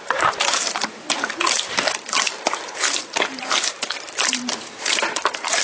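Hands kneading flour and water into bread dough in a plastic basin: a run of irregular short strokes of dough and flour being pressed and worked, several each second.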